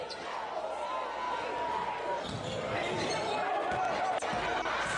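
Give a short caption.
Live game sound from a basketball game in a gymnasium: a ball dribbling on the hardwood amid the chatter of crowd voices, fading in and growing louder.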